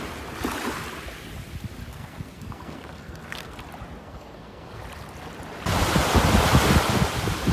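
Small waves washing in and out over shallow water at a sandy shoreline, fairly quiet at first. About five and a half seconds in, the sound jumps to louder surf with wind rumbling on the microphone.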